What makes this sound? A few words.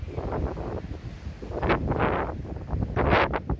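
wind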